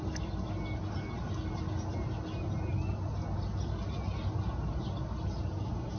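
Steady low outdoor rumble with a faint level hum, and short high-pitched bird calls scattered throughout.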